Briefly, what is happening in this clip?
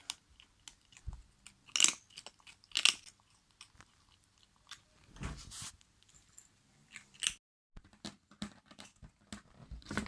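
Kitten crunching dry kibble from a bowl: an irregular run of small crunches, two of them louder than the rest.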